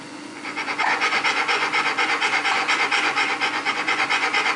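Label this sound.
dog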